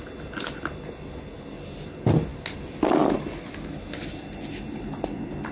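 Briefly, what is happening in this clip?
Hands pulling the stems off hot green peppers, with small snaps and clicks throughout and about six louder knocks as peppers and small kelek melons are dropped into a plastic bowl and a metal tray.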